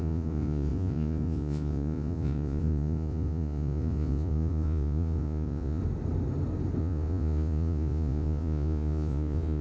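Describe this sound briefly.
Steady low drone of a car driving at highway speed, heard from inside the cabin: engine hum and tyre and road noise.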